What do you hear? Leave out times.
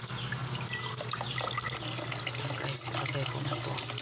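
Tap water running in a steady stream and splashing into a drinking glass, with a steady low hum underneath.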